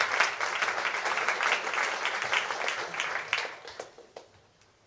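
Audience applauding, a dense patter of many hands clapping that thins out and dies away about four seconds in.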